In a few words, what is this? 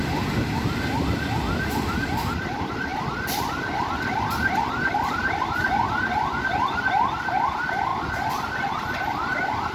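train horn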